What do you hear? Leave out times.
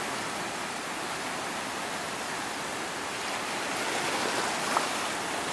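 Small sea waves washing in over a rocky shore, a steady rush of surf.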